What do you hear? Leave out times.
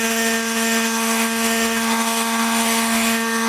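Homemade CNC router carving a block of candle wax with a small engraving bit. It runs as a steady machine hum with a strong low tone and a stack of higher tones above it, broken now and then by faint ticks.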